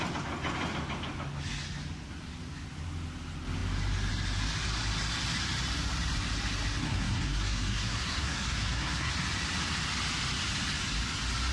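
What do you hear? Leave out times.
Heavy diesel engines of a CAT excavator and a loaded ten-wheel dump truck running.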